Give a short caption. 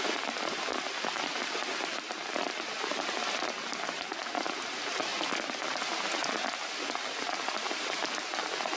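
Rain falling steadily on forest leaves: an even hiss with a dense patter of individual drops.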